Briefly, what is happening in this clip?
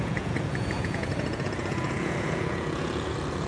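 Busy street ambience.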